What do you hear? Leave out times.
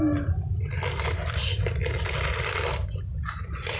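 Plastic toy excavator's bucket scraping and digging through a pile of damp, dark sand, in several rough stretches.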